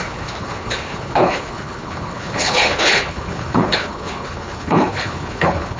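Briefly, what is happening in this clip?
About ten short clicks and knocks, scattered over near silence, from a fork, plate and ropes being handled at a table.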